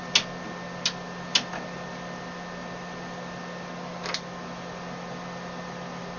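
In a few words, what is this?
rotary switch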